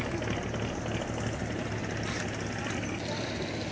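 Small boat's motor running steadily under way, a constant low drone. A short click just before the end.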